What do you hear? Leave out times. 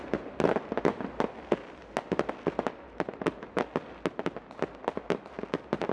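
Many fireworks and firecrackers going off at once: a dense, continuous stream of bangs and crackles.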